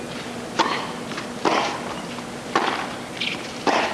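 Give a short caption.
Tennis ball struck back and forth by rackets in a hard-court rally.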